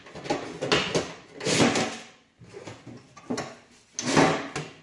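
Metal safe-deposit box drawers in a bank vault being slid out and handled: about five sharp metallic clatters and scrapes, a second or so apart.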